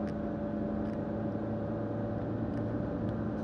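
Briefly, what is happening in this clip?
Car driving, heard from inside the cabin.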